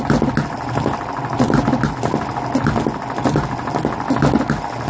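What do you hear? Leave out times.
Miniature OKMO/Microcosm model hit-and-miss petrol engines running.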